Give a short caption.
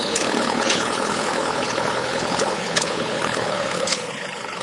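Mahindra Arjun Novo 605 tractor's diesel engine running steadily under load while it pulls a disc harrow through dry field stubble.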